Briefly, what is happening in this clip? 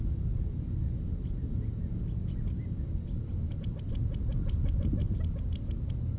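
A low steady rumble.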